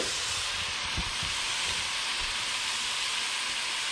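Ground turkey and chicken mixture sizzling on diced onions in hot oil in an aluminium pot, a steady frying hiss. A brief pitched sound comes just after the start, and a few light knocks follow.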